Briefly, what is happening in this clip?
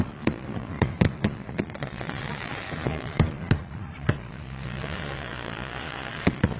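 Aerial firework shells bursting overhead: a quick, irregular series of sharp bangs, more than a dozen in all, bunched in clusters, over a steady hiss between them.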